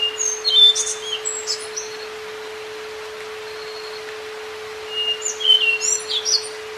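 A songbird sings two short bursts of high chirps and whistled notes, one soon after the start and one about two-thirds through, over a steady pure tone and a faint hiss of nature ambience.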